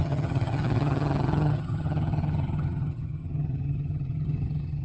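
Motorcycle engine revving and pulling away, with a brief dip about two seconds in, then running on and growing fainter near the end as the bike rides off.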